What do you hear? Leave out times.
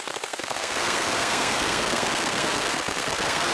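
Hiss and crackle of an analog FPV video link's audio channel from an RC plane, under a faint steady high whistle.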